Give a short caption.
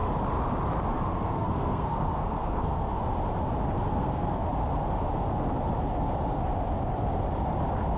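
Steady rush of wind and road noise from a car driving, picked up on a hood-mounted GoPro 10, with no changes or distinct events.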